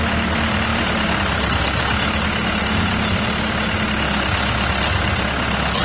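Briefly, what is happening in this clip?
Diesel engine of heavy construction equipment running steadily, its pitch shifting a few times.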